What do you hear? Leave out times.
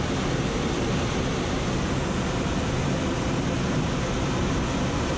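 Steady rush of airflow over a Schweizer SGS 2-32 glider in soaring flight, an even noise with no engine.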